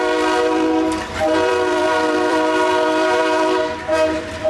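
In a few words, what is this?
locomotive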